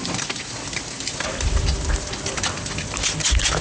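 Eggs in bread slices frying faintly in a nonstick pan, with scattered light ticks. Near the end comes a run of louder clicks as a wooden pepper mill grinds seasoning over them.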